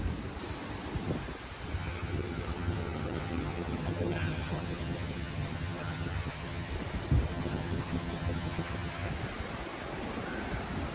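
Steady rushing of a waterfall's falling water, with scattered low thumps throughout.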